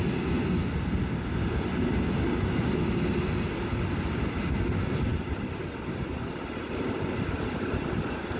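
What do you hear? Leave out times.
Passenger train pulling out of a station, heard from one of its coaches.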